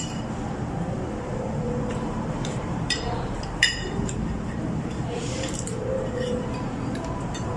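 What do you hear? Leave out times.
Metal fork clinking against a plate.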